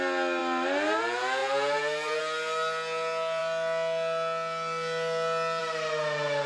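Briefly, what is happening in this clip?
ACA Allertor 125 outdoor warning siren sounding the wail (attack) signal.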